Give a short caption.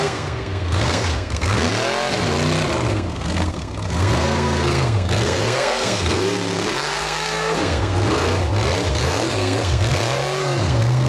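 Formula Offroad hill-climb buggy's engine revving hard on a steep sand climb, the pitch repeatedly rising and falling as the throttle is worked.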